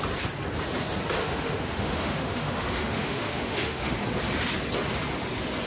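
Cornetto cone filling line running: a steady mechanical din with sharp metallic clacks every second or two.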